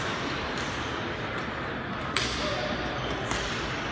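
Badminton hall ambience: a steady murmur of the hall with scattered sharp racket-on-shuttlecock hits, two louder ones past the middle.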